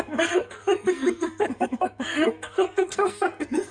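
People's voices chattering and laughing in quick, broken pulses.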